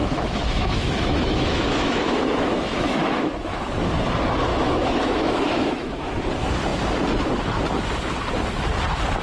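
Wind rushing over an action camera's microphone while a snowboard slides over packed snow, a steady rushing noise that swells twice in the middle as the rider turns.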